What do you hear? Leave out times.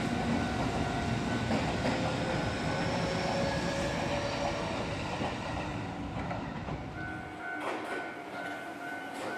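Electric commuter trains passing on the overpass and on the tracks below: wheels clattering over the rails with a motor whine that glides down and up in pitch.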